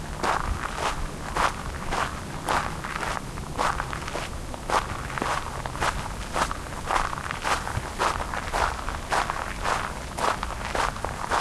The sound of footsteps on summer dry coarse sand on a forest path.